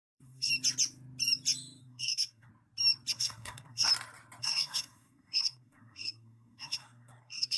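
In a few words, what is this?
bulbul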